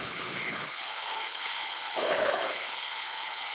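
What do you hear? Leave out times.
Angle grinder with an abrasive cutting disc cutting light-gauge steel frame channel. It starts abruptly, whining while spinning free and turning to a harsher grind in several bouts as the disc bites into the metal.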